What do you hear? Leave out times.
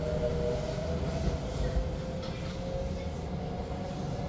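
C751B metro train running, with wheel and track rumble and its traction motors whining. The whine climbs slowly in pitch as the train gathers speed.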